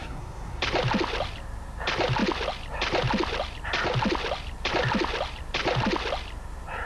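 Kayak paddle strokes splashing in water, seven in a steady rhythm a little under one a second.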